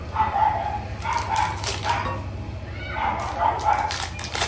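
Plastic wrappers crinkling and crackling as Bis chocolate wafers are crushed by hand inside their packets, with the loudest crackles near the end. A dog whines in several short, high whimpers.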